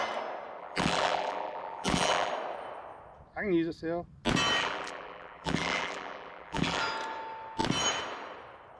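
A Kimber K6s Target 4-inch revolver fired seven times with semi-wadcutter hollow-point rounds, about a second apart: three shots, a short pause, then four more. A brief metallic ring hangs after several of the shots.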